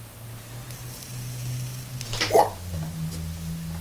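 Mini Tesla coil kit running with a low steady hum that steps in pitch a couple of times as a finger is held near its glowing top. About two and a half seconds in comes one short, sharp sound.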